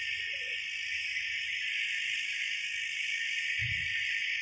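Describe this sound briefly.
Steady, continuous drone of insects.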